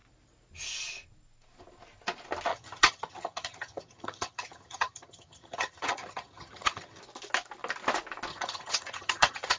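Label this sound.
plastic packaging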